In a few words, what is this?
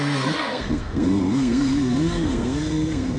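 motorcycle engine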